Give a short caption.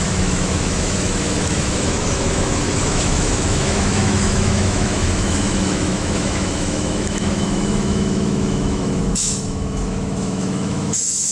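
Trolleybus cabin running noise: the electric traction motor hums steadily under tyre and road noise on a wet street.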